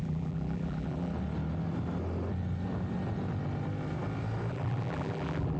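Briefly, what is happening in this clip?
Honda Monkey 125's single-cylinder engine pulling under acceleration, fitted with a high-flow air funnel intake.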